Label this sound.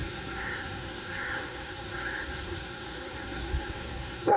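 dog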